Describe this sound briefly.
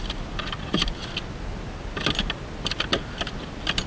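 Scattered sharp clicks and knocks of handling on a plastic fishing kayak as a hand reaches down into the hull.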